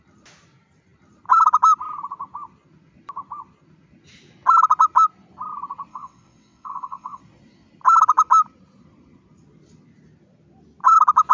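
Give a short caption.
Local-type zebra dove (perkutut) cooing.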